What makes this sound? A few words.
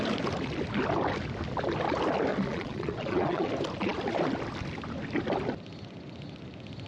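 water splashing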